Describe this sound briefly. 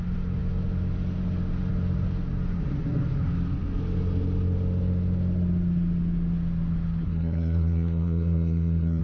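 2013 Hyundai Genesis Coupe's 3.8 L V6 with an ISR race exhaust, heard from inside the cabin while cruising: a steady low drone whose pitch shifts a few times with the throttle.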